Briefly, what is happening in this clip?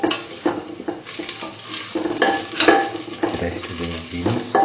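A spatula scraping and clicking against a stainless steel pan as garlic, ginger, cumin seeds and dried red chillies are stirred, with a light sizzle of frying in oil.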